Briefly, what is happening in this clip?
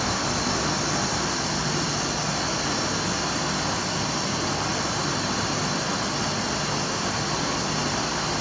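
Foam cutting machine running steadily, a mechanical hum with a high hiss, while its conveyor table carries a foam slab through the cutter.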